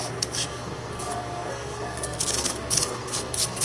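Palette knife scraping and spreading modeling paste: a few faint scrapes at first, then a run of quick, louder scraping strokes in the second half.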